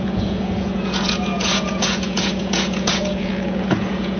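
Soft handling rustles and scrapes as a sponge cake layer with its butter paper still on is set down on a layered cake: a quick run of short crinkles starting about half a second in, lasting about two seconds, with one more near the end. A steady low hum runs underneath.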